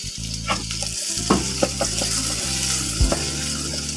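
A pita-type flatbread frying in a thin film of very hot oil in a pan on a gas burner, sizzling steadily, with a few short knocks as the bread and pan are handled.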